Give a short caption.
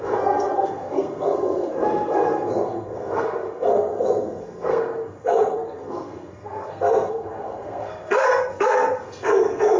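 Dogs barking in shelter kennels.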